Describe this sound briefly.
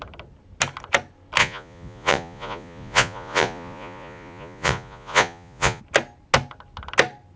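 Typing on a Unicomp buckling-spring mechanical keyboard.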